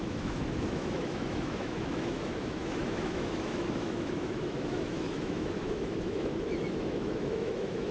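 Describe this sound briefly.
Surf and wind buffeting the microphone, with boat outboard engines running at speed beneath.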